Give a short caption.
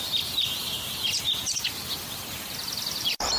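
Small birds chirping in short high calls over steady outdoor background noise.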